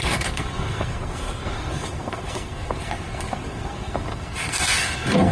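Hands working a nut joint on a 1949 Chevy 3100's transmission ball housing: scattered small clicks and rubbing of metal parts, then a brief scraping rush and a single sharp knock about five seconds in.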